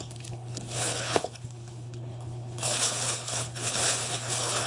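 Tissue paper crinkling and rustling as it is handled and stuffed into a paper gift bag, with one sharp knock about one and a half seconds in, over a steady low hum.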